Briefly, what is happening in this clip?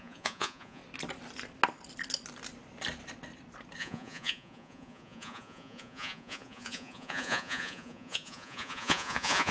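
Close-miked eating sounds: a metal spoon clicking and scraping in a plastic takeout container, and wet chewing of rice porridge, as many short clicks through the whole stretch.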